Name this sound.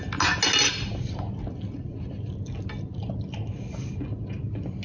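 dishes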